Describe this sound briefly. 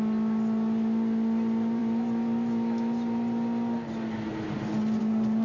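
Rally car engine heard from inside the cabin, holding high, nearly steady revs.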